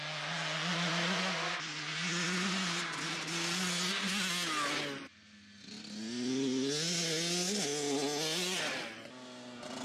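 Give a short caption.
KTM 150 SX two-stroke motocross bike ridden hard, its engine revving up and down in repeated surges as the throttle is opened and closed.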